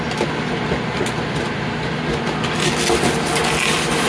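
Cardboard model kit box being opened and handled: scattered light taps and scrapes, with two louder knocks about three seconds in and near the end, over a low steady hum.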